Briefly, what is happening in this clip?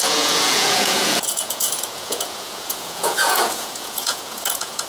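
Small metal clicks and clinks of an Allen wrench, screws and brackets being handled while the aluminium extrusion frame of a Creality CR-10S 3D printer is assembled, scattered and sparse.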